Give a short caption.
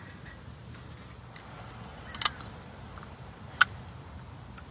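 A few sharp clicks.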